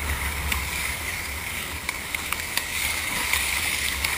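Sea water rushing and splashing around a sit-on-top tandem kayak as it is paddled through choppy waves, with paddle strokes throwing spray. A steady low rumble of wind on the microphone runs under it, with a few faint ticks.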